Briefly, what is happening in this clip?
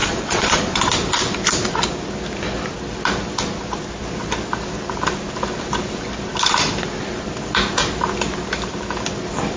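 Hand screwdriver tightening the screws that fix a 3.5-inch hard drive into its drive tray: irregular small clicks and scrapes, bunched in short clusters.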